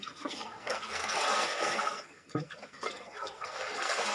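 Floodwater being poured out of a plastic bucket, splashing onto a flooded floor. There are two long pours, with a short knock between them.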